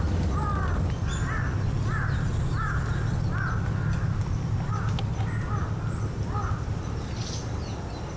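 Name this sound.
crow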